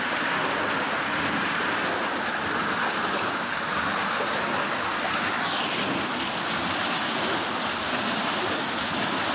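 Steady rush of water churning through a narrow mill race under a small steel paddle waterwheel as it turns.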